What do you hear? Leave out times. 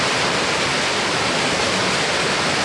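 Spa pool water jets churning the water: a steady, loud rush of water that does not let up.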